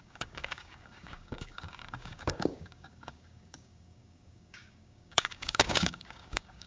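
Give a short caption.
A cat bumping and rubbing against a camera right at its microphone: loud, crackly bursts of scraping and knocking.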